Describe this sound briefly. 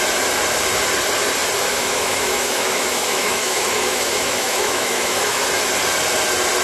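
Handheld hair dryer running steadily, a continuous rush of air as it is worked through a woman's hair.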